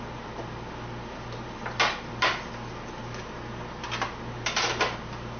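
DVD cases and metal collector tins handled and set down: two sharp clacks about one and a half seconds in, then a quicker cluster of clicks and knocks nearer the end, over a steady low hum.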